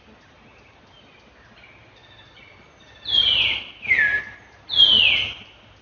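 Three loud, high calls, each about half a second long and falling in pitch, over a quiet outdoor background with faint short chirps.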